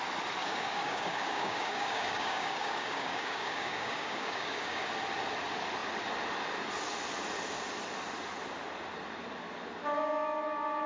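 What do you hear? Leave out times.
A diesel multiple unit running past close by.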